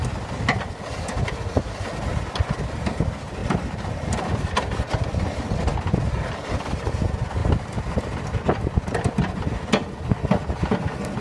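A 2000 Dodge Neon's four-cylinder engine running under load inside the cabin as the car pushes a plow blade through wet, heavy snow, with many sharp knocks and clatters throughout.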